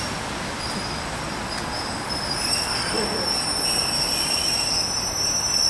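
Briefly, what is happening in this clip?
Passenger coaches of a departing train rolling along the rails with a high-pitched squeal from the wheels.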